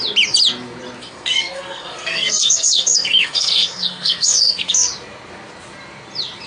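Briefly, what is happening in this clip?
Young blackthroat (black-throated canary) singing.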